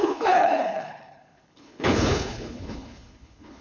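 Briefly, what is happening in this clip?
Sparring scuffle in a knife-defence drill: a loud shout with movement on the gym mat.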